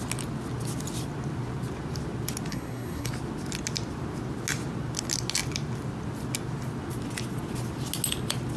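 Small, faint metal clicks and scrapes of a warded pick being probed inside an old Yale warded padlock, with one sharper click about halfway through and a few more near the end; the lock does not open.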